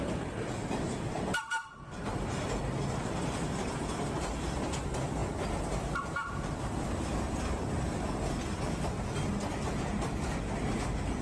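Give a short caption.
Vintage R1-9 subway train running loud and steady.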